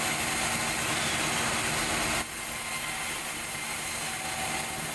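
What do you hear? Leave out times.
Vertical band sawmill running steadily as its blade cuts through a durian log.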